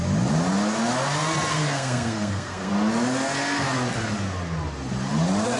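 Engine of a modified Toyota Camry show car revving: it rises and falls three times, each rev lasting about two seconds and the third peaking near the end, just after a start and a short idle.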